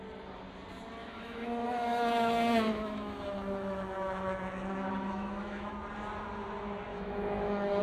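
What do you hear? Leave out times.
2014 WTCC touring cars, with 1.6-litre turbocharged four-cylinder engines, passing one after another through a corner. Each engine note rises and falls as the drivers lift and get back on the throttle.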